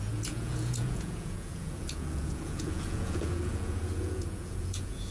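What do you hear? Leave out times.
Close-miked eating by hand.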